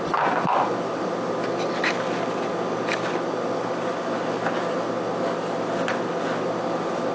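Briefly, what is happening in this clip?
A few short knocks and clicks from handling a multimeter and its test probes.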